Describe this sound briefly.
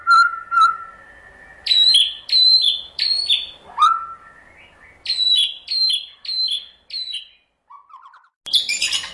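White-rumped shama singing.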